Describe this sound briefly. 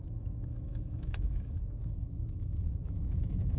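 Low, steady rumble of a moving vehicle's road and wind noise.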